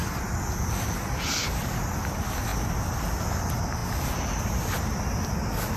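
Insects chirping steadily in the grass over a low rumble, with one short rustle about one and a half seconds in.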